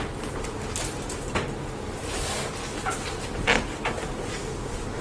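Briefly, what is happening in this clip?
Handling noises: scattered sharp clicks and knocks.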